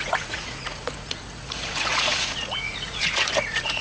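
Water splashing and sloshing at the river's edge as caught fish (roach, bream and hybrids) are released back into the water, with scattered small splashes and a fuller rush of water about two seconds in.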